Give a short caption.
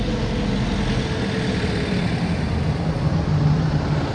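City street ambience.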